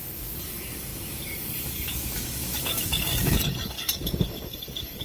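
A replacement KYB shock absorber handled and set against its lower mount on a truck, giving a few light metal clicks and knocks about two and a half to three and a half seconds in, over a steady low rumble.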